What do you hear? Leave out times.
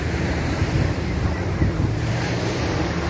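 Wind buffeting the phone's microphone over the steady wash of surf, with a faint, slightly wavering hum underneath.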